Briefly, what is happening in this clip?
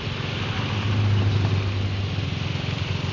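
A small engine running while the vehicle is under way, with wind rushing over the microphone.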